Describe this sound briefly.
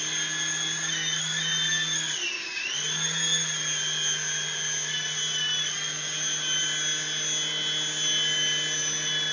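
Small remote-control toy helicopter's electric motors whining and rotors whirring as it lifts off and flies.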